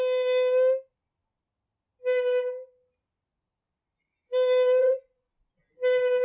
Metal Gate Squeak
Squeak Squeak!
(I’m a student and would love to upgrade my audio gear, so if you like/download any of my audio then that would be greatly appreciated! No worries if not).
Looking for more audio?
gate, metal, metal-gate, squeak, squeaky, squeek, squeeky